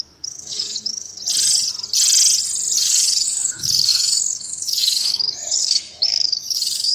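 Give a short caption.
Nestling songbirds begging for food with rapid, high-pitched chirps as they are hand-fed from a syringe. The chirps come in quick runs broken by short pauses.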